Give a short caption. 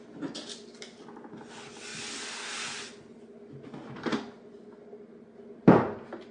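Plastic parts being handled and set down on a wooden tabletop.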